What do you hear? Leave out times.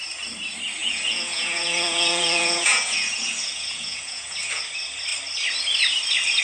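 Birds chirping and insects trilling.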